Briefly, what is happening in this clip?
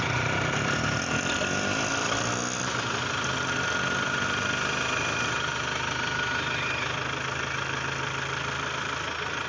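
Diesel engine of a BULL HD76 76 hp backhoe loader running while the front loader scoops and lifts its bucket, engine speed rising and falling in steps as the hydraulics take load.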